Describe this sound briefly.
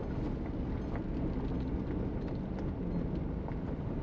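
Vehicle on the move: a steady low road-and-engine rumble that slowly eases.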